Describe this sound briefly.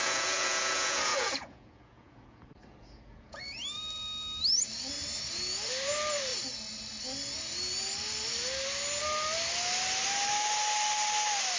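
Unpropped 1404-size brushless whoop motors spun up on a quad arm, whining as they step and sweep up and down through speeds. First a HappyModel EX1404 3500kv, which the owner found vibrates badly at certain speeds, causing jello in video.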